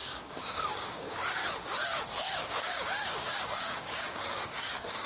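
Carbon match-fishing pole being shipped out, pushed through the hands in repeated rubbing strokes, about two a second, with a faint squeak rising and falling on each push.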